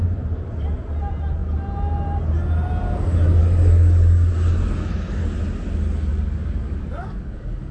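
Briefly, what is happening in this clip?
Street traffic.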